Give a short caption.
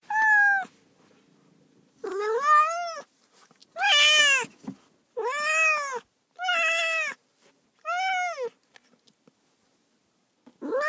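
Domestic cats meowing repeatedly.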